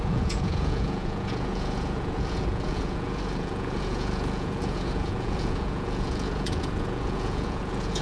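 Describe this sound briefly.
Steady engine drone of a motor running on a bowfishing boat, with a few sharp clicks over it.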